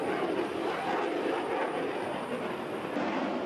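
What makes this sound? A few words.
jet engine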